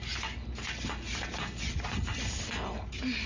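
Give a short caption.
A hand-held metal tool scraping and tapping against the rusty cast-iron treadle base of an antique Singer sewing machine, in quick, irregular strokes, knocking off loose paint and rust.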